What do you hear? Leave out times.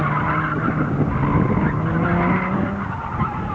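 Ford Sierra drifting on concrete: the engine revs rise and fall again and again as the car slides.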